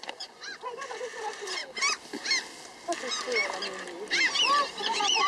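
A flock of gulls calling overhead: many harsh, pitched calls overlapping one after another, densest near the end.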